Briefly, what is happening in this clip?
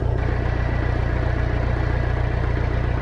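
International B414 tractor's diesel engine idling steadily.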